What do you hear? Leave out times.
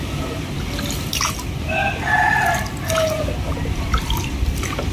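A wooden paddle is worked alongside a small boat, with water dripping and splashing off the blade and scattered sharp knocks.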